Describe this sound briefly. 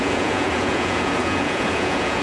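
Tea-processing machinery running steadily: rotating drums, conveyors and their electric motors, making a continuous mechanical rumble with a faint whine.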